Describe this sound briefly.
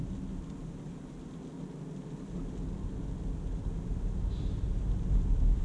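Cabin noise inside a DongFeng Forthing T5 EVO SUV cruising on a wet road.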